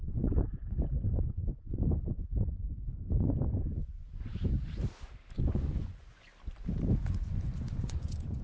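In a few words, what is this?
footsteps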